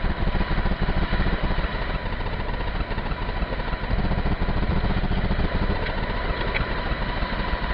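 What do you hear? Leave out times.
Wind rushing over a moving action-camera microphone, with the rolling roar of skateboard wheels on asphalt during a downhill longboard run.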